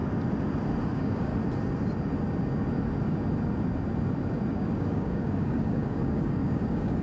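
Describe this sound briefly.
Steady, loud cabin noise inside an Airbus airliner on final approach: an even rumble of the jet engines and airflow over the wing, unchanging throughout.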